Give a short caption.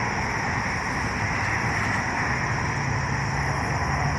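Steady low rumble of a distant Exo commuter train at the station, with a steady high-pitched hum over it.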